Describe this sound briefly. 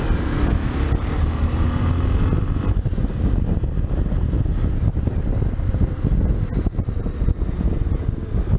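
Honda XRE 300's single-cylinder engine running while riding in traffic, heard as a steady low rumble mixed with wind noise on the microphone.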